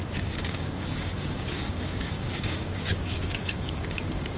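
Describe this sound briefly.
Fingers and fingernails scratching and tapping on a dry cinnamon stick.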